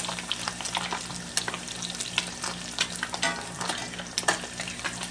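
Panfish fillets frying in hot oil in a cast-iron skillet: a steady sizzle with many small pops, while a metal slotted spatula turns the fillets over.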